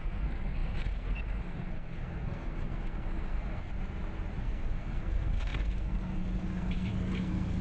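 Road and engine noise of a car driving on a highway, heard from inside the cabin: a loud, steady low rumble with a couple of brief knocks, and a steady hum joining about five and a half seconds in.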